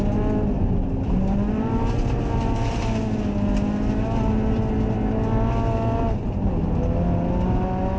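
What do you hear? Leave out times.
Turbocharged Subaru flat-four engine heard from inside the cabin, driven hard on ice, its revs climbing and dropping again and again as the driver works the throttle through the course.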